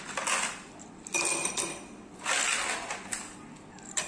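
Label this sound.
ice cubes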